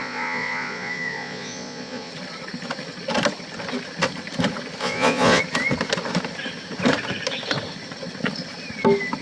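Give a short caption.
Birds chirping here and there over a steady faint high hiss.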